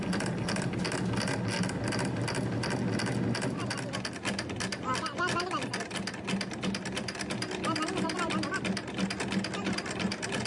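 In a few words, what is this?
lathe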